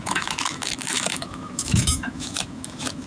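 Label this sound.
card pack wrapper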